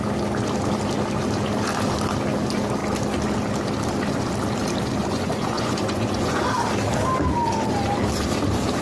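A pot of palm-oil stew simmering with a steady bubbling, over a faint steady low hum, with a few light knocks of a silicone spatula against the pot as crabs are stirred in.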